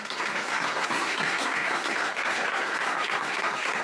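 Audience applauding: many hands clapping at once, breaking out suddenly and keeping up steadily.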